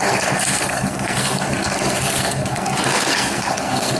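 Ready-mix concrete truck running while wet concrete slides down its chute into a footing trench, with shovels working through the concrete and a few sharp clicks.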